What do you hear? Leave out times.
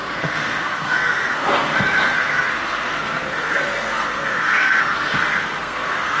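Many crows cawing at once, short harsh calls overlapping throughout.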